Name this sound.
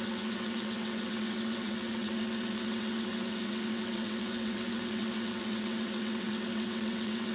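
lathe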